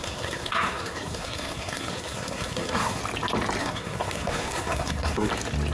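A pot of thick stew simmering as a wooden spoon stirs it, with a few sharp knocks of the spoon against the pot.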